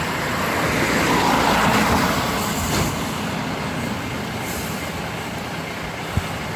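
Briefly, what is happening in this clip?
Traffic passing on a wet road.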